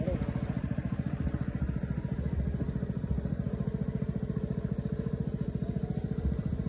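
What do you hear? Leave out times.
A small engine running steadily at an even speed, with a fast, unchanging beat.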